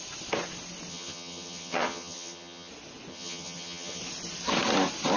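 Two sharp metal clinks of a hand tool on an engine's valve cover and cylinder head during teardown, over a steady hiss.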